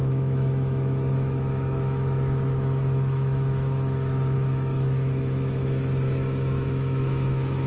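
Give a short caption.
Small outboard motor pushing a boat along at a steady cruising speed, a constant low hum that does not change.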